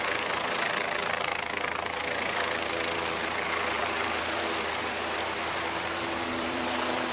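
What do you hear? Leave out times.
Police helicopter flying overhead: a steady drone of its engine and rotor.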